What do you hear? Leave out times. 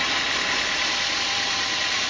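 Band sawmill running steadily.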